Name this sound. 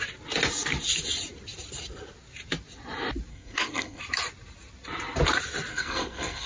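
blower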